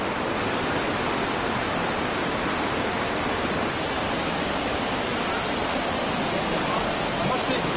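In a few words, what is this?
river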